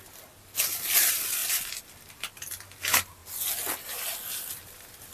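Black plastic wrapping and tape on a broom handle being cut and peeled off, crinkling and tearing in several short bursts with one sharper snap about two and a half seconds in.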